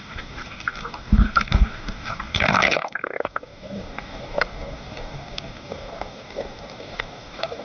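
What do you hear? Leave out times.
Water sloshing and gurgling around a camera moved through the water at and just below the surface, with scattered sharp clicks and a few louder splashes.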